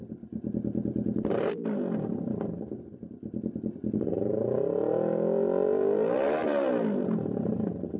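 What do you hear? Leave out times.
2017 Kawasaki Z650's 649 cc parallel-twin engine running through a Lextek CP1 aftermarket slip-on silencer, idling between rev blips.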